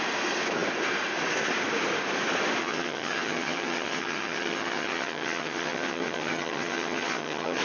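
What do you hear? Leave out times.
Union Pacific freight train of three-bay covered hopper cars rolling past, its steel wheels clicking and clattering over the rail joints in a steady stream.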